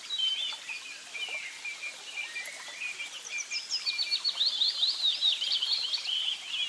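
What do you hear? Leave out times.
Small birds chirping and singing in quick high phrases throughout.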